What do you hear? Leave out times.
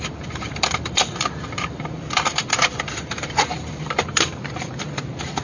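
Plastic dash fascia frame and mounting brackets being handled and fitted together: irregular clicks, taps and light rattles.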